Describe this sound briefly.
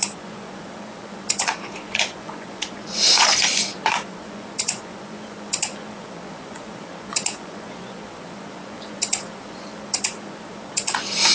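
Computer mouse clicking.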